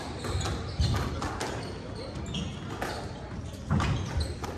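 Squash rally: the rubber ball cracking off rackets and thudding against the walls, several sharp hits with the loudest about a second in and near the end, echoing in the court, with short squeaks of court shoes on the hardwood floor.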